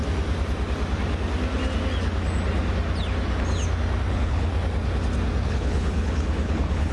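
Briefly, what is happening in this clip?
Steady low outdoor rumble of distant traffic, with a few faint high chirps now and then.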